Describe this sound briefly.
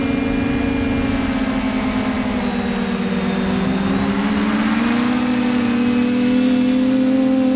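Electric motors and propellers of a TBS Discovery Pro quadcopter whining steadily, heard close up from its onboard camera.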